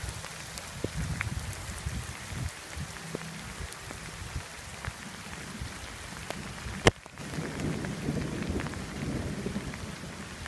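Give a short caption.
Steady rain falling in a forest.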